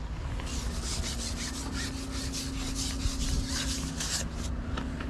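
A carbon match-fishing pole being pushed out over the water, its length sliding through the angler's hands in a quick run of rubbing strokes for about four seconds.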